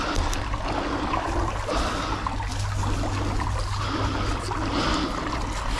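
Steady flowing river water, with faint rustling and a few small clicks from a rope being handled, the sharpest about half a second in.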